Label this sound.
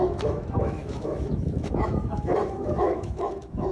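dog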